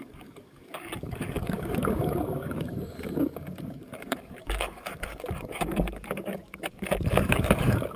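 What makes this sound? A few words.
scuba bubbles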